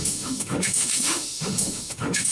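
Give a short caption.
SMT460 pick-and-place machine at work: the placement head shuttles back and forth with quick pneumatic hisses from the nozzles' vacuum and blow-off valves as parts are picked and placed.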